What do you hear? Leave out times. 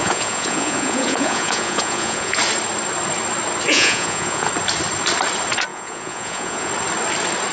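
Insects droning in a steady high-pitched whine, with scattered small clicks and ticks.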